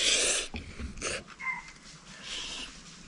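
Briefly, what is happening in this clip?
Eating sounds: chewing and light clicks while eating fried rice.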